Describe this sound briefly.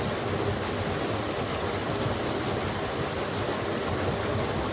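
Waterfall spilling into a shallow creek pool: a steady, even rush of water.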